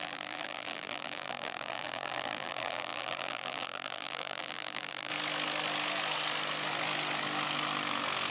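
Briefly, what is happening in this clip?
Lycoming piston engine of a single-engine light aircraft running steadily at low taxi power, propeller turning, as the plane taxis toward the runway threshold.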